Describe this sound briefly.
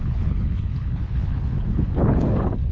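Wind buffeting the microphone on a moving boat.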